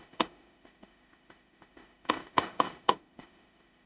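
Stylus tip tapping and clicking on the glass of an interactive touchscreen board during writing: two taps just after the start, then a quick run of four about two seconds in, with fainter ticks between.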